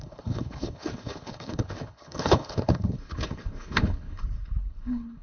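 Foam mattress cushions being laid and pushed onto a wooden slatted pull-out bed frame: an uneven run of soft thumps, knocks and rustling, with sharper knocks about two and a half and four seconds in.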